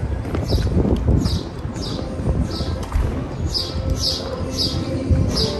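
A small bird chirping over and over, each chirp short and falling in pitch, about two a second, faint, over a low rumble.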